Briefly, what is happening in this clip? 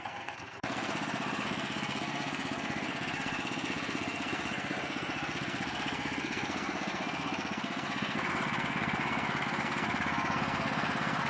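Small air-cooled single-cylinder petrol engine of a walk-behind mini power tiller running steadily while its rotary tines churn soil.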